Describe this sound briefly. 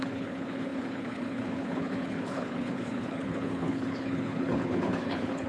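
Steady low drone of a helicopter overhead, with a few sharp plastic clicks and rattles from a toy garbage truck and its can being handled.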